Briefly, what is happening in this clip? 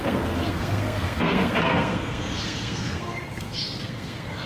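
Birds chirping and calling, many short high chirps throughout.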